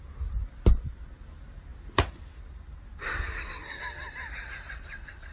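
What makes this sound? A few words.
taps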